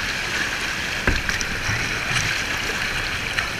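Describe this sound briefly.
Fast river water rushing and splashing around a kayak running a shallow riffle, a steady hiss.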